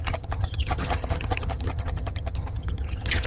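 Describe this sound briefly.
Close-miked eating sounds: chewing with many small clicks, and the crinkle of a foil potato-chip bag being handled in several louder bursts.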